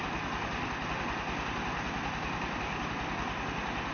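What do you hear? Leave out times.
Diesel-powered mobile rice mill running steadily: the engine and the huller and polisher make a dense, even mechanical din with a steady low hum while grain pours through.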